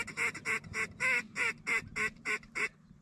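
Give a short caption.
Goose calling: a fast run of short clucks.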